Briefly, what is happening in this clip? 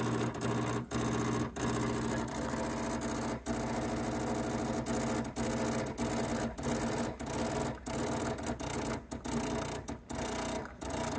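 Gaggia Classic's vibratory pump buzzing as it pushes water through the espresso puck under Gaggiuino pressure control.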